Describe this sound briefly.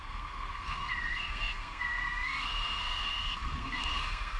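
Airflow rushing past a tandem paraglider in flight, heard as steady wind noise with low rumble.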